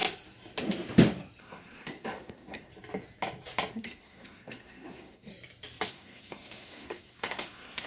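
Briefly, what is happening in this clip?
A dog gnawing and crunching on a dried trachea chew, with irregular crisp cracks and clicks as its teeth work the hard ridged cartilage.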